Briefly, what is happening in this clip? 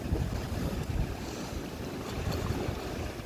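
Wind buffeting the microphone over the wash of sea surf on a rocky shore.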